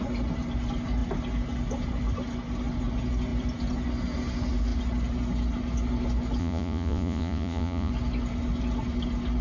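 Aquarium filter running: a steady low hum with water trickling and bubbling.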